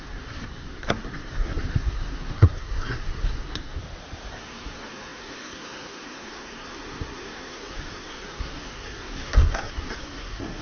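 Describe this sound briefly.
Whitewater kayak putting in and paddling on a high, fast river: steady rushing water with paddle splashes and scattered knocks and clicks.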